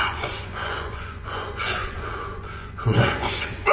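A strongman taking short, sharp breaths, about one a second, as he braces over a heavy log, then a sudden loud strained grunt near the end as he starts the pull.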